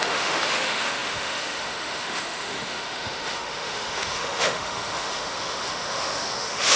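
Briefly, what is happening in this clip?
Fuses of two Funke Goldfunken skyrockets hissing and spitting.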